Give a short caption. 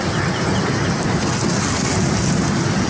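Steady low rushing of wind buffeting the microphone outdoors, uneven and strongest in the low end.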